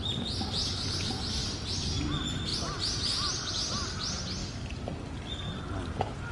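A small bird calling with a run of quick high chirps that speeds up and stops about four seconds in, over a low steady background rumble.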